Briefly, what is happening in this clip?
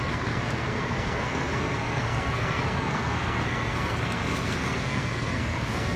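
Fire trucks' diesel engines running steadily at a fire scene, a constant low drone under an even outdoor hiss.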